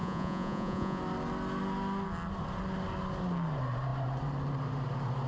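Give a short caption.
Four-cylinder mini stock race car engine heard from inside the cockpit under racing load. Its note climbs slowly along the straights and falls away each time the driver lifts, several times over.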